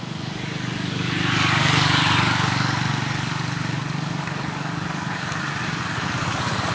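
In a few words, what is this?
vehicle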